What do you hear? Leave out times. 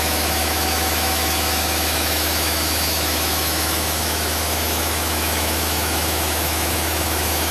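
Timberking 2000 band sawmill running steadily at cutting speed, its engine giving a strong low hum.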